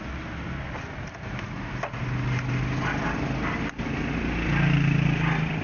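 A small engine running steadily, swelling for a moment a little after the middle, with a few sharp clicks from the metal ribs and frame of an automatic umbrella being handled and folded.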